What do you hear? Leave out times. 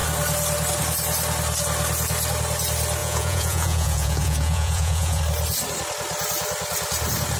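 Deutz 6206 tractor's air-cooled six-cylinder diesel engine running steadily while pulling a reversible plough through the soil.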